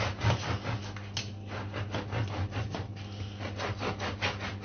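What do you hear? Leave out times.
Serrated bread knife sawing lengthwise through a crusty loaf, a quick repeated rasping of the blade through the crust.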